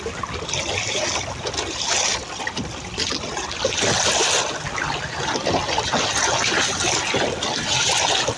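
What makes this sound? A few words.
boat hull splashing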